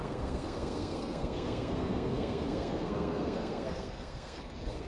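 Shallow ocean surf washing and foaming in the swash zone: a steady rushing that swells in the middle and eases near the end, with a low rumble of wind on the microphone.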